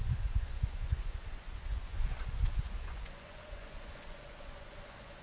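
Steady, high-pitched chorus of insects shrilling without a break. Low rumbling buffets on the microphone come and go through the first three seconds.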